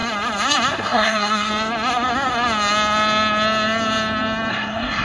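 Two-stroke gas engine of an RC hydroplane running flat out across the water. Its note wavers through a turn, then holds a steadier pitch about three seconds in as the boat runs away.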